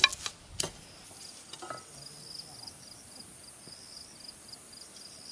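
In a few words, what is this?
wood chopping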